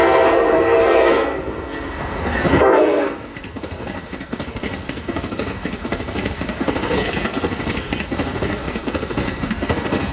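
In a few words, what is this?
passenger train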